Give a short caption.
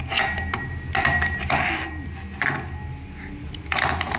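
Metal motorcycle clutch parts (the clutch basket with its toothed primary gear, and the clutch hub) handled and set down: a string of about seven sharp clacks and knocks, two of them leaving a short metallic ring.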